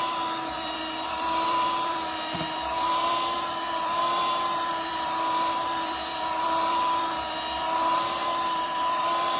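Electric mixer running at speed, its twin beaters whipping a thick cream: a steady motor whine that swells and eases gently every second or two.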